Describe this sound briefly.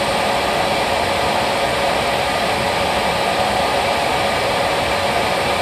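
Steady hiss of a B-52H's jet engines and rushing air, heard from inside the bomber in flight, with a steady hum underneath.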